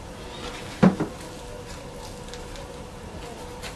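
Potting soil being poured from a plastic scoop into soft plastic seedling cups, faint rustling and trickling, with one sharp knock about a second in.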